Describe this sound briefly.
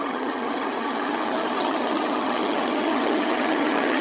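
Heavy diesel semi-truck pulling a loaded trailer approaches slowly, its engine growing louder as it nears.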